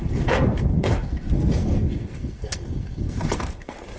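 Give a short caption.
Rubbish being rummaged through in a rusty steel drum bin with a gloved hand and a reach grabber: irregular knocks, rattles and rustles, with clinks of cans and bottles striking each other and the drum. A few clinks ring on briefly.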